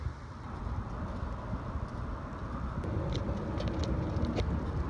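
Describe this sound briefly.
Outdoor traffic and wind rumble while riding a bicycle with a handheld camera.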